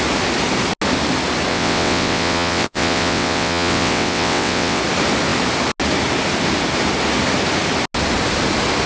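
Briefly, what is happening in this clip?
Waterfall cascading over rock.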